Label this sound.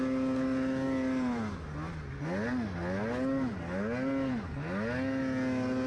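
snowmobile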